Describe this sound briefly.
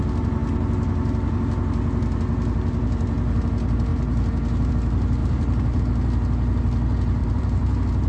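Bristol K5G bus's five-cylinder Gardner 5LW diesel engine heard from inside the lower saloon as the bus drives along.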